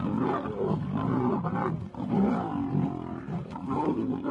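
Several lions fighting, their snarls and growls overlapping without a break.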